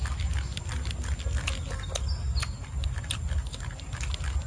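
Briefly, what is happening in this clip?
A person chewing a mouthful of raw beef and lettuce close to the microphone: many irregular wet mouth and lip-smacking clicks over a low rumble.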